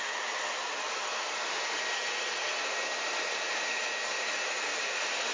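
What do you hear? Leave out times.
Hair dryer running steadily, a rush of blown air with a thin steady whine in it, as it blows wet acrylic pour paint across a canvas.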